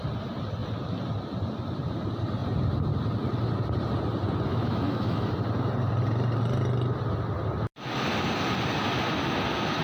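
Floodwater rushing and churning through the gates of a barrage, a steady broad rush with wind buffeting the microphone. It breaks off for an instant about seven and a half seconds in and comes back hissier.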